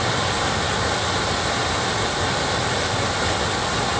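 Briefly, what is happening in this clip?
Water spilling over a low concrete weir and churning into white water below, a steady rushing noise.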